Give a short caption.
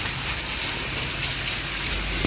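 Battery-powered toy train locomotive with three small electric motors running along the track, a steady hissing whir of its motors and gears that fades as it moves off.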